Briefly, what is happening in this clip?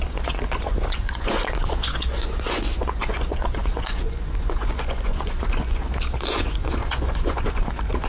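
Close-miked eating: a person biting, crunching and chewing food, with many sharp, irregular crunches and mouth clicks.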